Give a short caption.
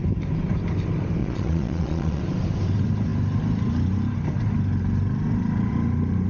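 A motor vehicle on the move: a steady, low engine hum with road noise.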